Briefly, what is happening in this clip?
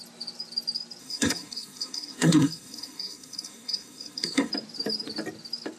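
Crickets chirping steadily in a high, pulsing trill, with a few sharp knocks and clicks over it.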